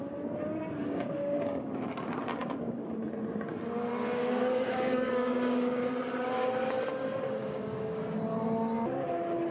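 Super Formula racing cars (Dallara SF14, 2.0-litre turbocharged four-cylinder) running past at a corner, several engine notes overlapping and gliding in pitch, loudest around the middle, with a fresh car's note cutting in about nine and a half seconds in.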